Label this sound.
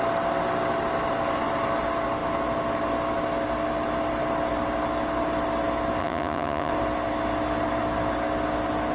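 milling machine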